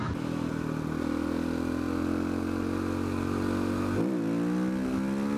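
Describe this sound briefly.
KTM 400 SXC single-cylinder four-stroke engine under way, its pitch climbing and dropping back several times as it accelerates and shifts.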